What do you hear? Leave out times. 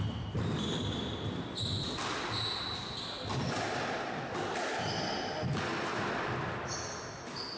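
A squash rally: the ball cracking off racquets and the court walls in quick, irregular hits, with rubber-soled shoes squeaking on the wooden floor between strokes.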